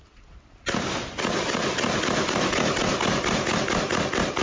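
Handgun fired rapidly at a range: a long, fast string of loud shots begins abruptly about a second in and keeps going without a break.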